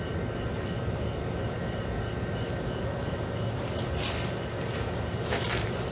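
Built-in blower fan in the base of a 12-foot Halloween inflatable starting up and running, a steady whir with a thin whine that rises just after the start and then holds level as the inflatable fills. A couple of short rustles come about four and five seconds in.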